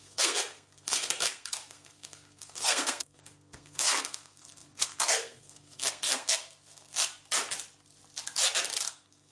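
Packing tape being pulled off its roll and wound tightly around a plastic bag, in about a dozen short rasping pulls roughly a second apart.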